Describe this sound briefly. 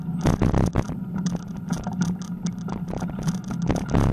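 Bicycle rolling over a bumpy dirt path, its frame and the mounted camera rattling with a quick, irregular stream of knocks over a steady low rumble.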